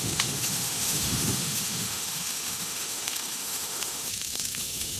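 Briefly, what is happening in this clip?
Forest fire burning through trees and brush: burning vegetation crackling and popping with many sharp cracks.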